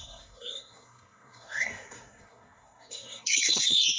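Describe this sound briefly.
Black-capped lory calling.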